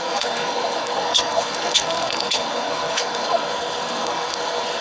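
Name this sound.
mechanical pencil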